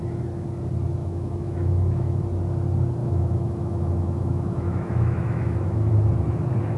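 MAXIA MX-R1000 industrial vegetable slicer running, a steady motor hum over a low rumble, slicing jalapeño halves into strips.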